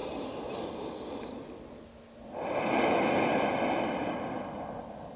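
A woman breathing audibly while holding a stretch: a faint breath, then a longer, louder one about two seconds in.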